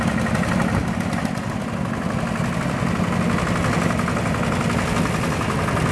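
Vintage tractor engines running as the tractors drive slowly past, with a steady, fast, even beat.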